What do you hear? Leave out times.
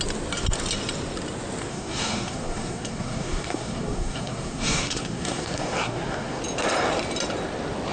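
Climbing hardware clinking now and then on a harness, with footsteps in snow, as a roped alpinist walks along a snow ridge. A few soft swells of noise come and go.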